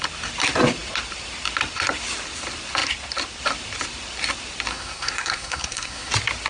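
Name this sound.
wrench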